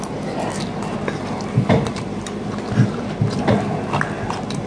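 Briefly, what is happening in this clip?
Metal fork clinking and scraping against a bowl while salad is picked up and chewed.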